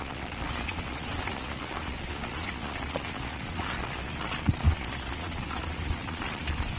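Light rain pattering on an umbrella: a steady hiss dotted with many small drop ticks. A couple of short low thumps come about four and a half seconds in.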